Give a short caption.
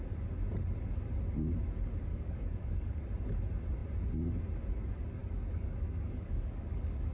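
Car moving slowly through floodwater about 6 to 8 inches deep, heard from inside the cabin: a steady low rumble of engine and tyres in water.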